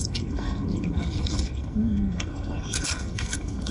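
Noodles being slurped and chewed, with short clicks of forks against plastic plates; one sharper click about three seconds in.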